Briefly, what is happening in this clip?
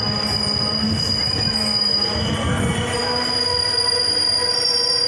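Passenger train's wheels squealing in a steady high-pitched whine as the coaches run slowly along the station platform into the stop, heard from an open coach doorway.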